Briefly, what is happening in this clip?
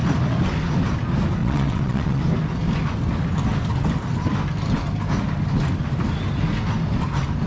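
Heyn Berg- und Talbahn ride running at full speed, its cars rumbling and rattling steadily over the undulating circular track, heard from on board.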